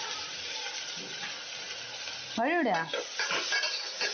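Chopped onions, green chillies and curry leaves sizzling steadily as they fry in hot oil, stirred with a spatula.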